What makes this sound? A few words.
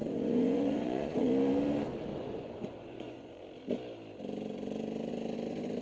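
motorcycle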